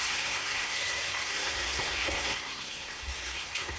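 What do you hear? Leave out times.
Pieces of meat frying in hot oil in a large metal pot.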